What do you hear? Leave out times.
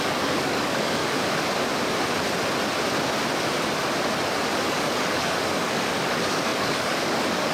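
Fast, turbulent river water rushing: a loud, steady, even rush with no change in it.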